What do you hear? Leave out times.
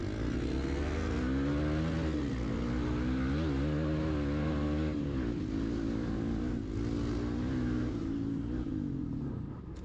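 Hero Xpulse single-cylinder dirt bike engine running on a dirt trail, its pitch rising and falling as the throttle is opened and eased, over wind and tyre noise.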